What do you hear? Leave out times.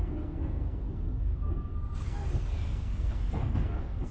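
Ikarus 435 articulated bus heard from inside: the diesel engine runs with its pitch rising and falling as the bus speeds up and changes gear.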